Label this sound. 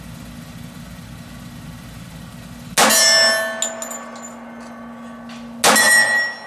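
pistol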